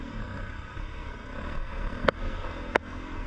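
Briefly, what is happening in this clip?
Motorcycle engine running steadily as the bike is ridden over dirt, its pitch shifting a little with the throttle.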